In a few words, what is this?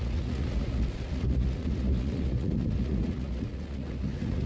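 rain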